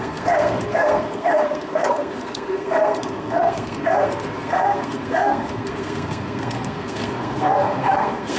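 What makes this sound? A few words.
dog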